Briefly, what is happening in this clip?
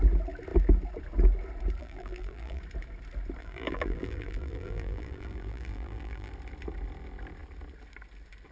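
Underwater noise picked up by a speargun-mounted camera's housing: water moving over it with scattered knocks and clicks.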